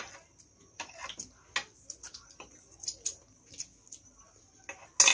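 Mukbang eating sounds at a close microphone: chewing and mouth clicks coming irregularly, with one louder, noisier rush about four and a half seconds in.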